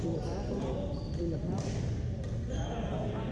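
Busy sports-hall din: many voices chattering and echoing in a large room, with a few sharp knocks from badminton rackets striking shuttlecocks, the clearest right at the start and about one and a half seconds in.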